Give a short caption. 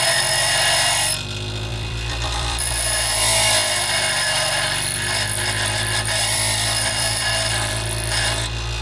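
Bench grinder grinding the tip of a steel twist drill bit, shaping it into a brad-point (pilot) bit for wood.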